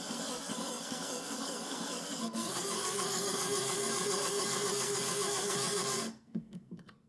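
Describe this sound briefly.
Small electric motor driving a homemade Lego peristaltic pump, whirring steadily as it pumps water into a Lego pneumatic cylinder.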